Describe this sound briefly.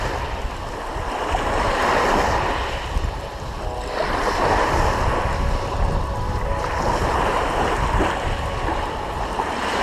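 Small waves washing onto a pebble beach.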